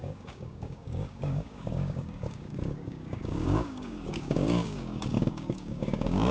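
Trials motorcycle engine blipped in short revs as the bike climbs over rocks, each rev rising and falling in pitch. It is loudest as the bike passes close, about four to six and a half seconds in.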